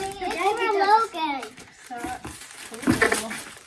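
A young child's high voice vocalising with its pitch sliding up and down, not forming clear words, followed about three seconds in by a brief rustle of gift packaging.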